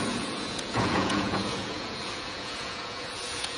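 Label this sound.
electric motor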